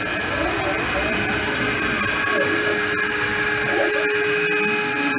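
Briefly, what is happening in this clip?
Stepper motors of a DIY 5-axis CNC router whining in rising and falling glides as the head swivels and moves to a new position, over steady machine tones.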